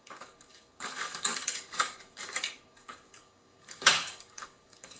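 Fingers rummaging through crispy fried chicken in a clear plastic clamshell container: irregular crackling of the breading and clicks of the thin plastic, with one sharp crack about four seconds in.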